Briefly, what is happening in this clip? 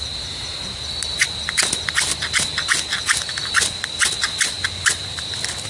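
Steel striker scraped again and again down a hard ferrocerium rod: dozens of quick, sharp scrapes in bursts.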